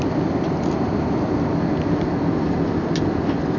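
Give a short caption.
Steady cabin noise of an Airbus A321 in cruise: the even rush of engines and airflow inside the cabin, with a few faint ticks.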